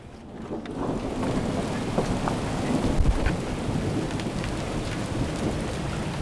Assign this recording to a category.
Soundscapes > Nature